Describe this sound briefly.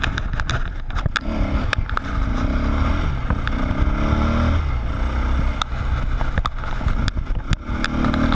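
Dirt bike engine heard from on the bike while being ridden along a rough trail, its pitch rising and falling as the rider works the throttle. Frequent sharp knocks and clatter come through as the bike goes over the bumpy ground.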